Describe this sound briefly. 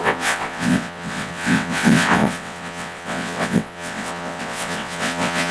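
Irregular rubbing, scraping and knocking as styrofoam pieces are handled and pressed into a metal can, with a few sharper clicks.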